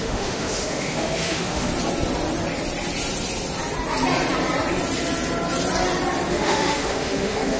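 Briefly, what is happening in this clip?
Indistinct chatter of several people's voices over a steady background hiss, with no clear words.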